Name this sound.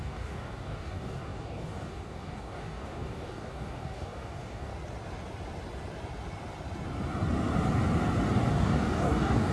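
wind and surf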